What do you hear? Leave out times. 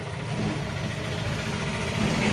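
Screwdriver working the screws of a wood router's plastic motor housing.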